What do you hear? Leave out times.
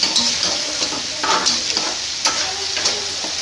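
Crab pieces frying in a black kadai (wok), sizzling steadily while a metal spatula stirs them, with frequent clicks and scrapes of the spatula against the pan.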